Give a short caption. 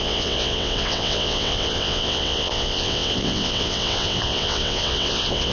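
Steady high-pitched drone of forest insects such as crickets.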